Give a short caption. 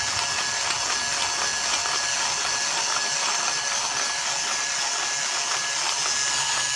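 Plastic gears of a 3D-printed model gearbox turning and meshing: a steady, rapid clatter of gear teeth over a low hum.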